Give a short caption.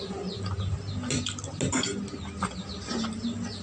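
A metal fork clinks against a ceramic plate a few times while noodles are picked up. Behind it a bird chirps in a quick run of short, falling chirps.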